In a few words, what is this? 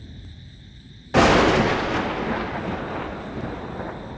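boom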